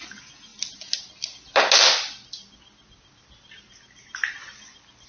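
Scattered light clicks and taps of a small dog's claws on a hardwood floor, with one louder brushing thump about two seconds in and a few faint taps near the end.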